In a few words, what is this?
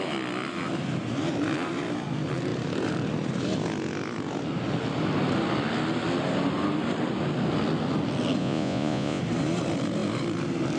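motorcycle engine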